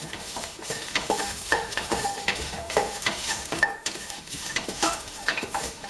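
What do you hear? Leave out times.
Okra, shallots, garlic and dried red chillies sizzling in oil in a stainless steel pan, with a spatula scraping and clicking against the pan as they are stirred.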